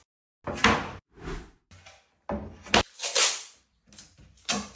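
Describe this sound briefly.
Workshop handling noise from a white cabinet panel being slid on the workbench and masking tape being pulled off its roll and pressed down. It comes as about ten short, irregular scraping bursts.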